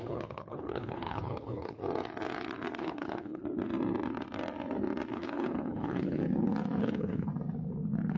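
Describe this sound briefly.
Long March 4C rocket's first-stage engines at liftoff.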